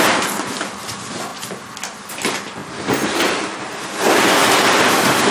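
Beanbag rustling as its fabric and bead filling are pushed and shifted. It opens on the tail of a louder rustle, goes quiet with a few small knocks, then gives a steady hushing rustle of about two seconds near the end.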